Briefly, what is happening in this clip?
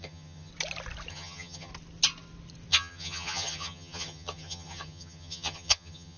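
Shallow water trickling and splashing as hands and a stick move in it, with a few separate sharp clicks and taps.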